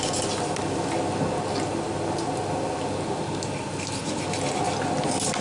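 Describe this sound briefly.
Knife slitting open a bream's belly for gutting on a wooden cutting board.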